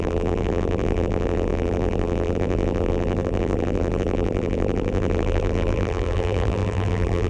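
2020 Ram 1500 pickup with a Mopar cat-back exhaust idling just after a cold start, heard loud and steady at the tailpipe. Its note changes about five and a half seconds in.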